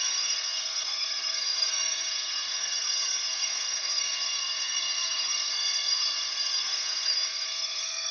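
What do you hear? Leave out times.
Handheld electric paint spray gun running steadily with a high-pitched motor whine, spraying a first coat of red oxide primer thinned with petrol.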